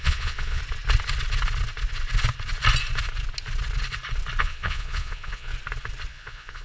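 Mountain bike riding fast down a dirt singletrack, its tyres rolling over packed dirt and leaf litter with constant irregular rattling and clicking from the bike over the bumps, over a steady low rumble.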